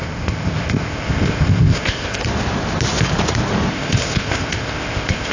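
Soccer ball being struck with the feet in quick close-control touches by New Balance Tekela cleats: a string of short, sharp thuds, roughly two a second and unevenly spaced. A low rumble sits under the first moment.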